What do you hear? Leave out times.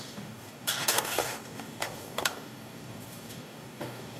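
Metal tongs clinking and scraping against a stainless steel pan as fried chips are lifted out and tipped onto a plate.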